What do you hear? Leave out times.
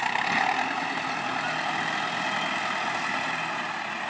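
CLAAS Talos 240 tractor's diesel engine running under load as its front blade pushes and grades soil.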